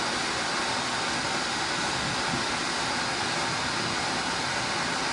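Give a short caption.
Glassworking torch flame hissing steadily as a glass rod is heated in it.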